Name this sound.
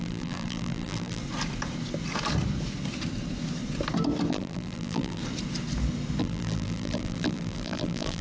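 hand tools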